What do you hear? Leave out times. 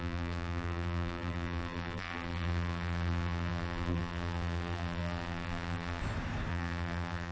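Large mobile crane's diesel engine running steadily under load, with a steady low hum.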